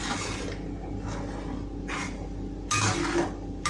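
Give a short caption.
A ladle stirring and scraping through coconut milk with jackfruit pieces in a frying pan: faint, irregular swishes and scrapes.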